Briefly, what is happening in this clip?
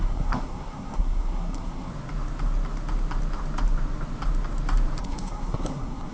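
Computer keyboard keys pressed now and then, including Ctrl+Z undo shortcuts: light, scattered clicks over a low steady hum.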